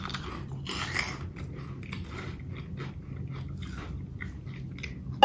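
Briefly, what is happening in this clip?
Chewing and crunching on crunchy cheese puff balls.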